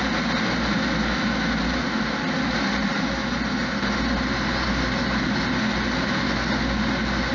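Fire engine driving at a steady pace, its engine rumble and road noise heard from inside the cab.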